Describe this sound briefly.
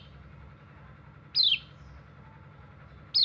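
Pleci (white-eye) calling.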